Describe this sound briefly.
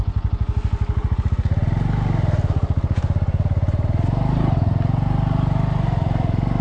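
Bajaj Boxer 150 motorcycle's single-cylinder four-stroke engine running under way, its speed shifting now and then.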